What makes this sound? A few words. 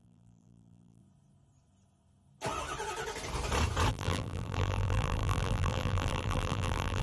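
diesel engine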